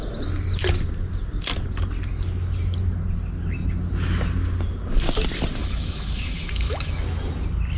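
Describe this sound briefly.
Creek water lapping, with handling noise from a fishing rod and reel.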